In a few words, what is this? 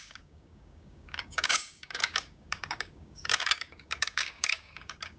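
toy siren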